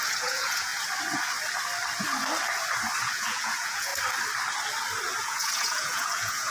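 Steady trickle of running water, with a few small knocks and a louder splash about five and a half seconds in as a dip net of fish is emptied into a plastic bucket.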